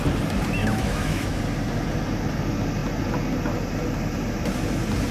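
Steady low background rumble with no distinct events in it.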